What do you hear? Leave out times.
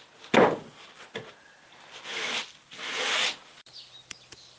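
Debris being handled while a barn is cleared out.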